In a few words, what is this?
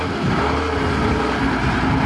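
truck engine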